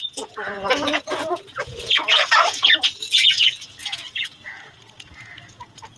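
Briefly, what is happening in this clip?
Budgerigars chirping and chattering in short, scattered calls, with busier bursts of chatter about a quarter and half way through.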